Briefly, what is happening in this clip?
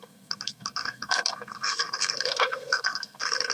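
A small screwdriver scraping and clicking as it turns a stiff screw in a plastic-and-metal die-cast model car, with the model rubbing in the hands.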